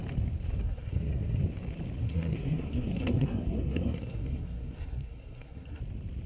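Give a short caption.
Wind buffeting the helmet camera's microphone along with the rumble of tyres on a dirt trail as a mountain bike descends at speed.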